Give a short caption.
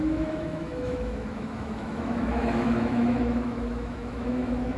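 New York subway train noise at an elevated station: a steady low rumble.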